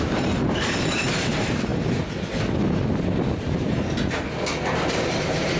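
Steel-wheeled covered hopper cars of a freight train rolling past at close range: a steady rumble of wheels on rail, with scattered clicks as the wheels cross rail joints and a brief high wheel squeal about half a second in.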